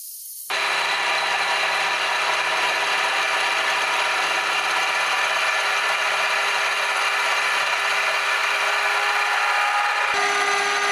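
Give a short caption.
Milling machine with a disc cutter, every other tooth removed for non-ferrous metal, cutting fins into an aluminium motor radiator: a loud, steady, high cutting noise with several steady tones.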